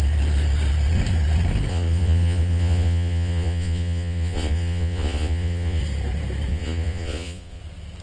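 Four-wheeler engine idling close by: a steady low rumble, with a few light knocks in the second half. The rumble drops away sharply about seven seconds in.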